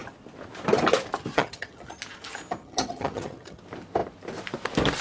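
Irregular small clicks, taps and knocks of hands and tools handling the parts of an opened iPad 2, with a few heavier thumps near the end.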